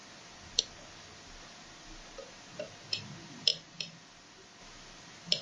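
A handful of faint, sharp computer mouse clicks, spaced irregularly, as points are picked on screen; otherwise near silence.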